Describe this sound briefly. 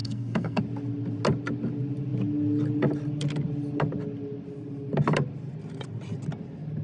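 Steady rasping of abrasive paper on a wooden block rubbed along a steel axe head, with two brief pauses.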